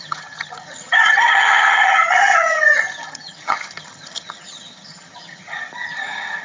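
A rooster crowing once, loud and close, about a second in, the call dropping in pitch at its end; a fainter crow starts near the end.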